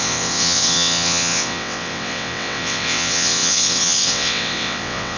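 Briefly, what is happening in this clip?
Gyuto kitchen knife blade stroked over a wet Okudo suita Japanese natural whetstone.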